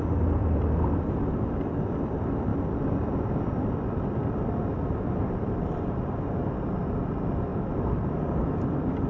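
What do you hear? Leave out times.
Cab interior of a Volvo FMX truck cruising on a highway: the steady noise of the diesel engine and the tyres on the road.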